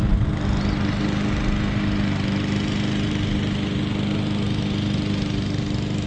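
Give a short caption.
A small engine running steadily, the drone of turf-maintenance machinery working the course.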